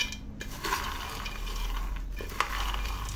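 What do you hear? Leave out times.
Freshly roasted peanuts rattling as a wooden spatula stirs them around a pan, in repeated sweeps with short pauses between them.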